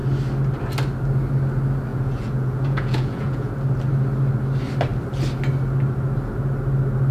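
Plastic hose being handled and pushed onto a stainless steel fitting, giving a few light, scattered clicks and taps. Under it runs a steady low hum.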